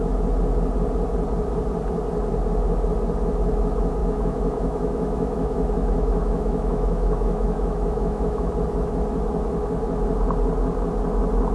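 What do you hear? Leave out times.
An idling engine giving a steady, unchanging low drone with a constant hum, heard from inside a parked vehicle.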